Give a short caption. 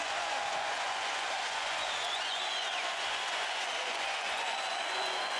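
Boxing arena crowd applauding and cheering as a round ends: a steady mass of clapping and voices, with scattered shouts rising above it.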